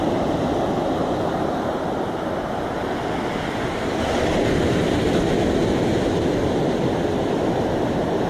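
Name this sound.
ocean surf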